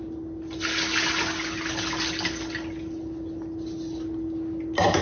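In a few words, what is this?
sink water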